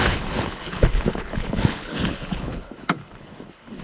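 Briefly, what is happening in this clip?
Wind buffeting the microphone in irregular gusts over the low noise of snowmobiles moving slowly along a packed snow trail.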